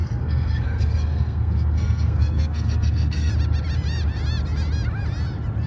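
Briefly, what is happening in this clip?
Many gulls calling, short arched cries overlapping one another without a break, over a steady low rumble.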